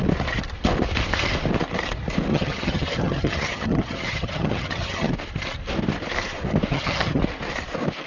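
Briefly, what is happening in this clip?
Hunting skis crunching and swishing over snow in a regular stride rhythm, with wind on the microphone.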